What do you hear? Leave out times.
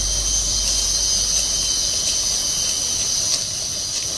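Steady high-pitched drone of forest insects.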